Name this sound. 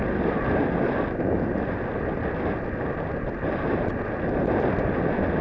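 wind noise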